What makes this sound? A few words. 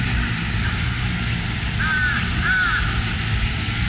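crow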